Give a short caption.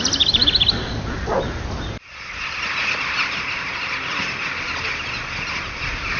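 Marshland ambience: a small bird's quick trill, falling in pitch, over low waterfowl calls.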